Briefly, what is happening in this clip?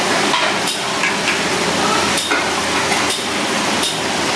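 Kitchen clatter.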